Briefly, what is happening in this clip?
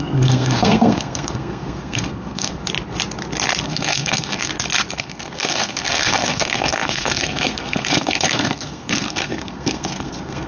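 Foil trading card pack wrappers crinkling and rustling in the hands in irregular bursts, with a pack being torn open.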